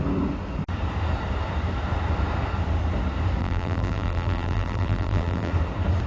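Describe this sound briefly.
Steady running rumble of a train heard from inside the carriage as it travels along the line.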